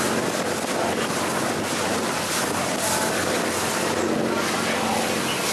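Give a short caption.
Tour boat's engine running at a steady cruising hum, with water rushing and splashing along the hull and wind buffeting the microphone.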